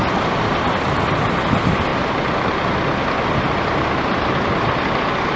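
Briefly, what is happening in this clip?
5.4-litre V8 gas engine of a 2002 Ford F350 Super Duty pickup running at idle.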